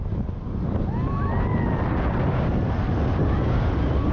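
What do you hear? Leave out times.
Wind buffeting the microphone and the rumble of the Mind Bender steel roller coaster train running through its track at speed.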